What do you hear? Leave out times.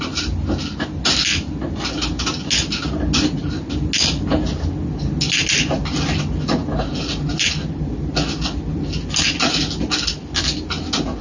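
Wooden chopsticks clicking and tapping against small dishes as beans are picked up and dropped: many light, irregular ticks with short gaps between them.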